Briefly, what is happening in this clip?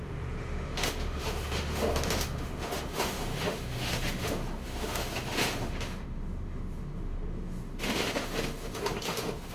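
Rice flour being scooped with a steel glass and tipped into a steel bowl of flour: three spells of rapid scraping and tapping clicks, metal on metal with the hiss of flour sliding.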